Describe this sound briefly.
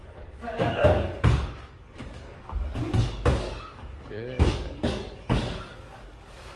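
Boxing-glove punches landing during sparring: about fifteen sharp thuds at irregular spacing, some in quick pairs, with short vocal exhales or grunts from the boxers, echoing in a large room.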